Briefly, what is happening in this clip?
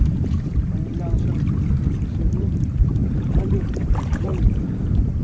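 Wind buffeting the microphone.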